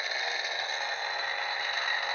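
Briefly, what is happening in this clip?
Converted Hasbro Force FX Kylo Ren lightsaber playing its Kylo Ren unstable-blade sound font: a steady hum with constant crackling.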